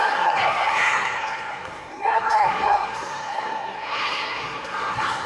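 Volleyball rally in a gymnasium: shoes squeaking on the hardwood court, a few sharp smacks of the ball being hit about halfway through, and players and spectators calling out, all echoing in the hall.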